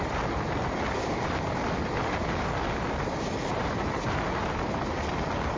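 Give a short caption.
Steady wind buffeting the microphone over the running noise of a moving passenger train's wheels on the rails, taken from outside a coach door as the train runs at speed.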